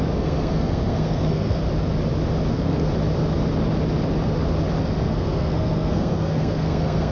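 Bass boat's outboard motor running steadily at speed: a steady low drone under heavy rushing noise.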